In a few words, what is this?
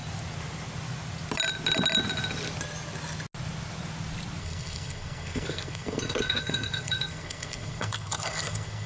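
mortar and pestle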